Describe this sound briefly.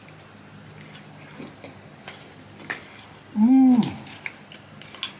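Plastic spoon lightly clicking and scraping in a sundae cup, a few scattered ticks.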